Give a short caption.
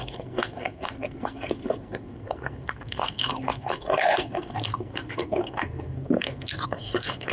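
Close-miked mouth sounds of eating chicken and rice by hand: steady wet chewing and lip smacks with crunchy bites. A few longer, louder wet noises come now and then.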